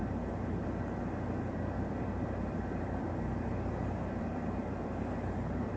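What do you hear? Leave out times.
Steady low mechanical hum with a few faint, higher steady tones above it, unchanging in level.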